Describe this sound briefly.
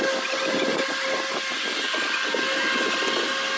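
Roofing work: short bursts of rapid knocks, several clusters over the stretch, over a steady mechanical hum.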